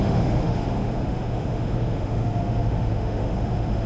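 Bosch Axxis front-loading washing machine running with a steady, jet-like roar over a low hum and a higher whine. Its owner suspects a fault because something about it is not right.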